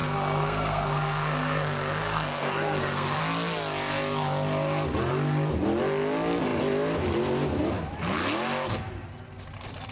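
Formula offroad buggy's engine at full throttle on a steep dirt hill climb, held steady at first, then revving sharply up and down several times about halfway through before dropping off near the end.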